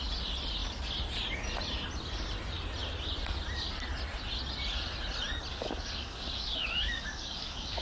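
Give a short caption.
Small birds chirping and singing continuously in quick, wavering notes, over a low steady background rumble.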